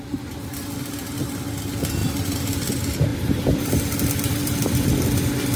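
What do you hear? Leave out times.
Hand hammer blows on steel.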